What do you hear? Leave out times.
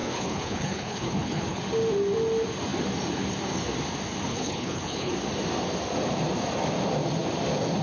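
Mexico City Metro Line 12 train heard from inside the passenger car while it runs: a steady, loud rumble of wheels on rails and running gear.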